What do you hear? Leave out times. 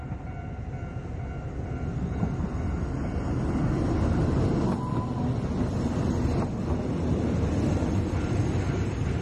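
JR Hokkaido H100 series (DECMO) diesel-electric railcar passing close by, its engine running under a rising whine from the electric drive.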